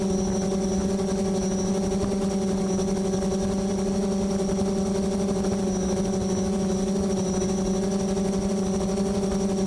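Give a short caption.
Multirotor drone hovering, its propellers giving a steady, unchanging hum.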